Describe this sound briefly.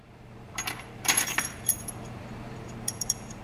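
Small metal puzzle pieces clicking and clinking against each other as they are twisted by hand.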